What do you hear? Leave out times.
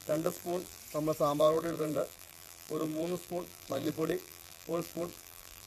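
A man talking in short phrases over the faint sizzle of chopped vegetables frying in oil in a wide pan.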